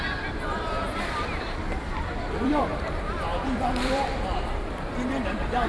Sun Yat-sen Memorial Hall, Taipei City - Tour groups and tourists